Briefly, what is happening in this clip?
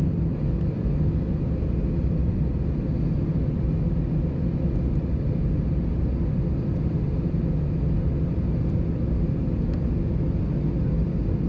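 Steady low drone inside the cabin of an Airbus A320 airliner standing with its engines idling, the engines and cabin air system running unchanged throughout.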